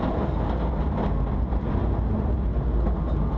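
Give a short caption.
Straight-six engine of a BMW 325i E90 race car, heard from inside the cabin under hard acceleration. The pitch climbs slowly through long pulls and drops at each gearchange.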